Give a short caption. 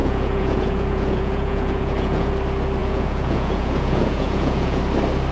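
Harley-Davidson motorcycle cruising at steady highway speed.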